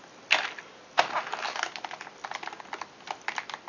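Computer keyboard keys clacking as they are pressed down: two sharp clacks, then a fast irregular run of key clicks.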